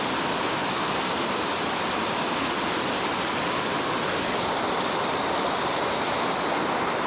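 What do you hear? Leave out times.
Mountain stream rushing over rocks and small cascades at close range: a loud, steady, unbroken rush of whitewater.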